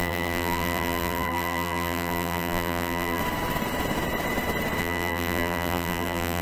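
Military helicopter's rotor and turbine noise heard from inside the cabin with the door open, a steady din with a high whine running through it, while a rescue basket is hoisted aboard.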